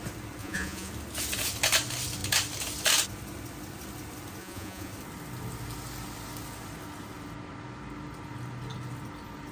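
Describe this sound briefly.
Spatula stirring and scraping food in a nonstick pot.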